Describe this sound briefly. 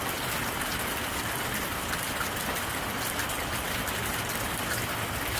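Steady rain falling on a paved road, a constant hiss dotted with many small drop ticks.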